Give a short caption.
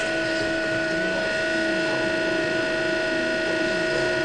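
Steady electric hum of automatic car wash machinery.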